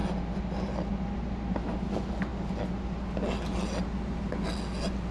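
Knife blade scraping diced cucumber off a plastic cutting board into a plastic bowl: small ticks and slides of the pieces dropping, with a few louder scrapes about three and a half to four and a half seconds in, over a steady low hum.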